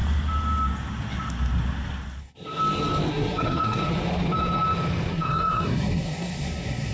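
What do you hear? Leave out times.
Diesel engines of a Case backhoe loader and a Cat 950H wheel loader running while plowing snow.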